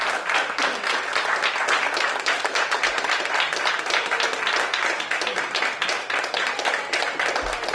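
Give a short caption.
Audience applauding, a dense patter of many hands clapping.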